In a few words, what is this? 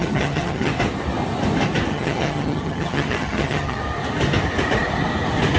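train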